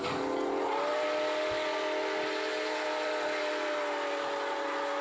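Nickel Plate Road steam locomotive's chime whistle blowing one long blast, several tones sounding together. The pitch lifts slightly about a second in, and the blast cuts off sharply near the end.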